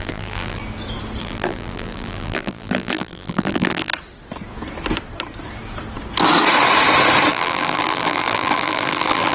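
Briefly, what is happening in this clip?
Clicks and knocks as vegetables go into a countertop blender jar and the lid is fitted.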